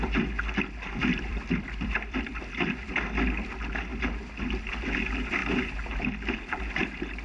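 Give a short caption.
Water rushing and splashing past the hull of a small sailing dinghy sailing fast, with wind buffeting the deck-mounted microphone as a steady low rumble.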